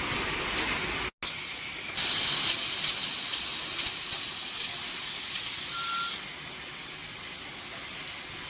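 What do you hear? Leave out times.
Automatic bottled-water filling and capping line running, with a steady high hiss over the machinery.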